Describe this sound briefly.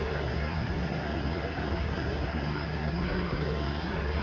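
A diesel multiple unit's engines idling in the station, making a steady low rumble with a constant hum.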